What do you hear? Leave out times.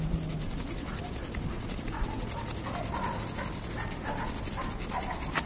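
Sidewalk chalk scraping on rough concrete in quick, faint strokes as a small child draws.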